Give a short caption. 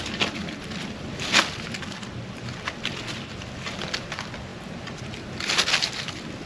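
Scattered short clicks and crackling rustles from animals feeding at a plate of peanuts.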